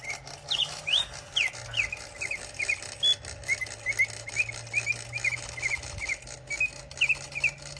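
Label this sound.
singing bird automaton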